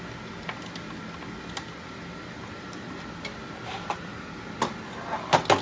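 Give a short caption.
Light clicks and taps of hard 3D-printed plastic model parts being handled.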